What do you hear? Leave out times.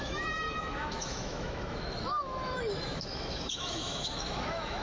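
Basketball bouncing on a hardwood court in a reverberant arena, over indistinct spectators' voices.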